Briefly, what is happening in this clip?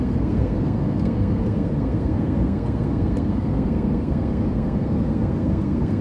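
Airbus A320ceo cabin noise on descent: a steady low rush of engine and airflow with a steady hum on top, heard from inside the cabin beside the engine.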